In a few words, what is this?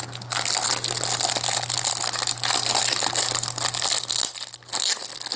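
plastic bag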